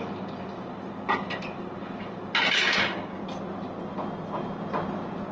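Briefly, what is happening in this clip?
Cookware sounds at a gas stove where potatoes are frying in a kadai: a few sharp metal clicks.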